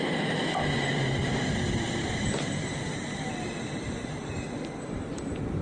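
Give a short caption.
JR East 701 series electric train pulling out and running away, its motor whine and running noise fading steadily as it goes, with a few sharp clicks from the wheels along the way.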